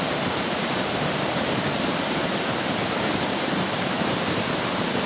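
Loud, steady rush of fast white water from the river below the falls, an even noise with no breaks.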